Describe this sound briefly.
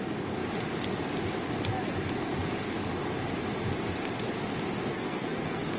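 Coal fire in a small homemade furnace burning with a steady rush and scattered sharp crackles.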